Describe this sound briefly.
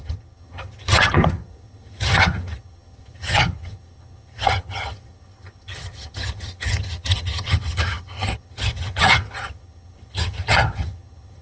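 Chef's knife slicing aged kimchi on a wooden cutting board in a string of uneven strokes.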